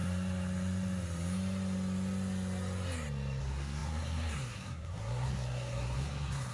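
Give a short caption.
Rock crawler's engine working under load.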